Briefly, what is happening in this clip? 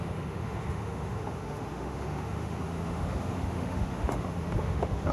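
GMC Yukon crawling over a rocky gravel track: a low engine rumble with stones crunching and popping under the tyres, growing louder as it comes close.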